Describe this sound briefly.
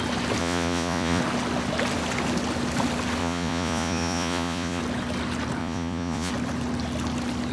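A small boat's motor running with a steady hum, and water splashing and rushing along the hull as the boat moves across the lake.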